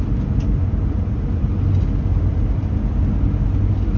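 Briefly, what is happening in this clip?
Motorhome driving on a highway: a steady low rumble of road and engine noise.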